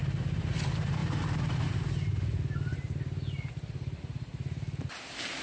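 A small engine running with a fast, even throb, swelling about two seconds in and cutting off abruptly about five seconds in.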